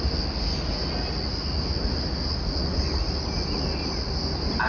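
Railway station ambience between trains: a steady high-pitched chirring drone over a low rumble, with no train passing.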